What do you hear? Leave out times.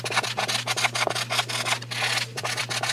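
Orange Sharpie felt-tip marker scratching across card stock while a note is handwritten: a steady run of short scratchy strokes.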